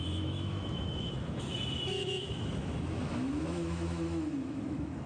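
Motorcycle engine running while riding through an underpass, its pitch rising and then falling back about halfway through as the rider revs up and eases off. Two short high-pitched horn toots sound in the first two and a half seconds.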